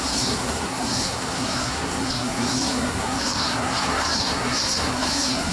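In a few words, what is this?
bird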